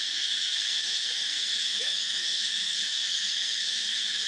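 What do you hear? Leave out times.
Steady, high-pitched drone of an insect chorus in tropical forest.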